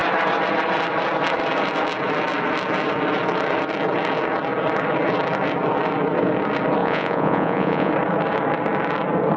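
Eurofighter Typhoon jet flying past: loud, steady jet engine noise from its twin EJ200 turbofans, with the pitch dropping in the first moment as the jet goes by.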